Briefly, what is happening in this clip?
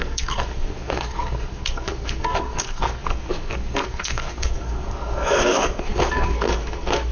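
Close-miked eating of abalone mulhoe, cold raw abalone with vegetables and noodles in a spicy broth: steady crunching and wet chewing with many small irregular clicks.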